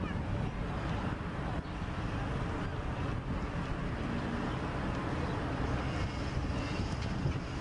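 Steady outdoor background noise: an even low rumble with a hiss above it, with no distinct events.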